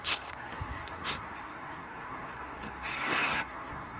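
Cutlery on plastic plates during a meal: a sharp clink, a second lighter one a second later, and a short scraping sound about three seconds in.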